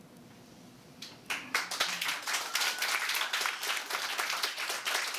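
Audience applause breaking out about a second in after a moment of quiet room tone, then many hands clapping densely.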